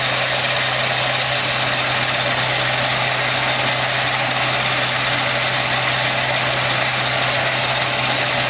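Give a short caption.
Engine of a Turbo Sawmill swing-blade sawmill running at a steady pace, an unbroken drone with a constant low hum.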